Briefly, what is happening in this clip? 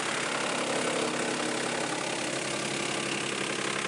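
ŻEFAM DDRBA 44 drum wood chipper running steadily while it chips a log, throwing out wood chips.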